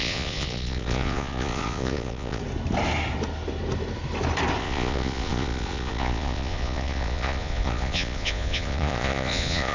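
Natural-gas automated side-loader garbage truck running, its low engine hum swelling in the second half, with scattered mechanical clanks and a louder knock about nine seconds in.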